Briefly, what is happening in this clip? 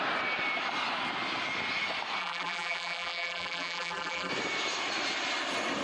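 Embraer E175 regional jet on final approach with its two GE CF34 turbofans running, loud and steady. A high engine whine holds as it nears.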